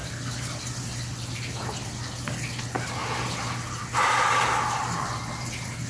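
A person exhales a drag of cigarette smoke about four seconds in: a faint breathy rush that fades over a second or so. A low steady hum runs underneath.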